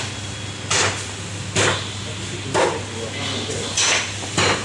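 Meat cleaver chopping on a wooden chopping block: six sharp strikes, a little under a second apart.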